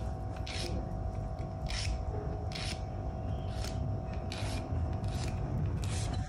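A nail file rasping on a dog's claws in a series of short, faint strokes at an uneven pace.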